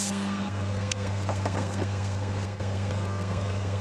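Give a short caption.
Wood lathe running with a steady motor hum.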